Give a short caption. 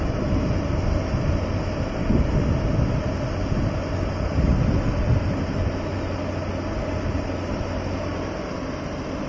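Diesel engine of a truck-mounted Putzmeister concrete boom pump running steadily, driving the hydraulics while the boom unfolds.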